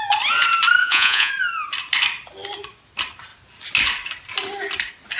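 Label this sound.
baby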